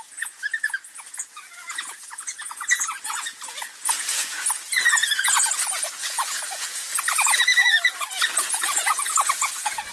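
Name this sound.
wild dog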